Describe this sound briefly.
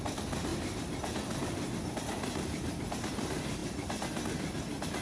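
Covered hopper cars of a long freight train rolling past: steady noise of steel wheels on the rails, with repeated clickety-clack as the wheels cross rail joints.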